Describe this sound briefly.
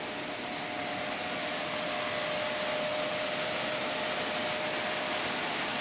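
Steady roar of the Tad Somphamit waterfall, the Mekong's rapids rushing over rock.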